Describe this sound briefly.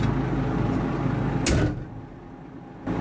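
Large forklift's engine idling steadily, heard from inside the cab, with a few sharp knocks from the cab door and fittings as the driver climbs out.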